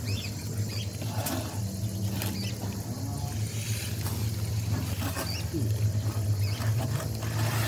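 Whole grilled chickens being slid off a long flat metal skewer onto an aluminium tray: a few knocks and scrapes, with short high squeaks, over a steady low hum.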